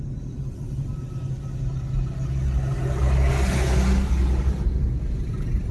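Car engine and road rumble heard from inside the cabin while driving, with a louder rush swelling up about halfway through and dropping away shortly before the end.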